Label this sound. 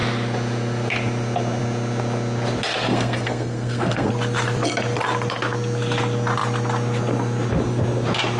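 transmission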